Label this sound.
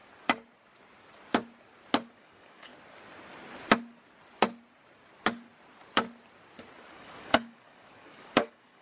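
knife chopping bamboo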